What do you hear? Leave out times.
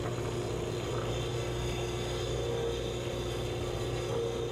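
Combination belt-and-disc sander running steadily while the rounded end of a wooden dowel is pressed against the spinning sanding disc to sharpen it to a point. The scrape of the sanding rises and falls in places over the motor's steady hum.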